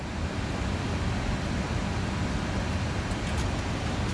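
Flight-deck noise of a Boeing 747-400 on short final approach: a steady low rumble of airflow and engines.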